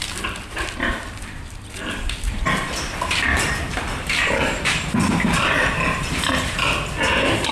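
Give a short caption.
Pigs grunting: many short calls in quick, irregular succession.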